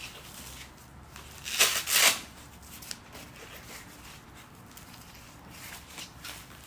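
Fabric ankle brace being strapped on by hand: straps and fabric rustling, with two short loud rasps a little over one and a half seconds in as a strap is pulled tight.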